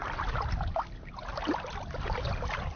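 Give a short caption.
Shallow water sloshing and splashing close to the microphone in uneven surges, with a low rumble underneath, as the water is worked around the submerged cast net.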